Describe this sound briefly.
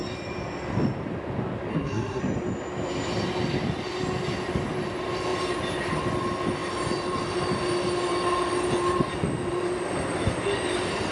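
A Canadian Pacific freight train of tank cars rolls around a curve, with the rumble and clatter of its steel wheels on the rails. Over this, the wheel flanges squeal against the curved rail in several shrill tones that come and go and shift in pitch.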